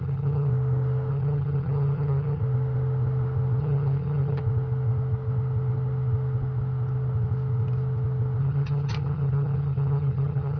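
A steady low hum with a fainter, higher steady tone above it, and a couple of faint sharp clicks about nine seconds in.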